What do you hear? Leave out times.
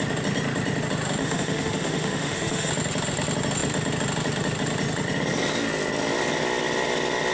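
Small bike motor running and being revved up and down over and over, with a steady high whine throughout.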